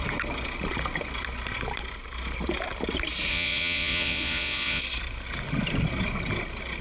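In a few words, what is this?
boat horn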